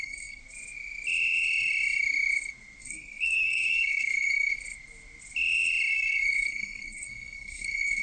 Brhlovce, Brhlovce, Slovensko - Village at night: Insects, dogs and TVs
Village at night: Insects, dogs and TVs
Recorded with LOM USI